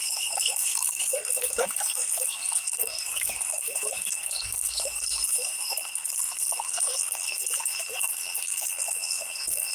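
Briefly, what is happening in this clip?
Water trickling steadily, a dense crackling babble.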